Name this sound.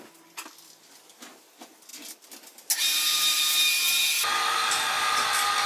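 electric hoist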